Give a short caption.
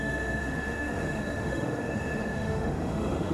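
Tour helicopter's turbine engine and rotor running steadily, heard from inside the cabin: loud, even noise with several steady high whining tones over it.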